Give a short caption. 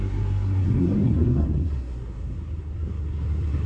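Fishing boat's engine running with a steady low drone.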